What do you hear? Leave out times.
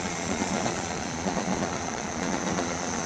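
R68A subway train standing at an elevated station with a steady high hiss.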